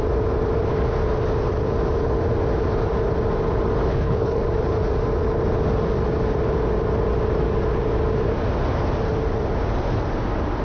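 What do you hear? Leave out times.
Jeep Renegade driving along a road.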